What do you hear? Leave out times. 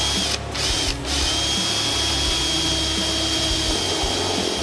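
Cordless drill-driver motor whining as its bit turns into a solid-wood drawer corner.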